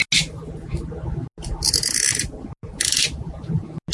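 Hands handling small craft pieces on a tabletop make a few short scraping and clicking noises. The longest scrape comes about two seconds in, and a quick run of clicks follows about a second later.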